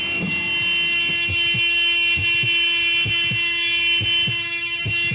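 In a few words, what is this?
pedestrian signal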